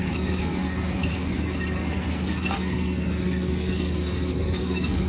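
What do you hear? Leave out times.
John Deere 4230 tractor's six-cylinder diesel engine running steadily under load, pulling an Aitchison no-till seeder through sod.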